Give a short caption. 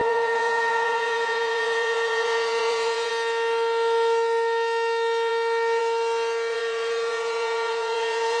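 ACA P-15 single-horn rotating civil-defense siren sounding one steady tone at full speed. Its loudness swells and fades as the horn turns toward and away.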